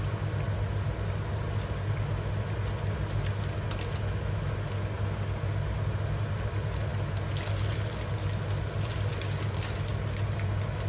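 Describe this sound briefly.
Steady low hum and rush from a gas stove cooking a simmering tomato soup in a wok, with faint crackle.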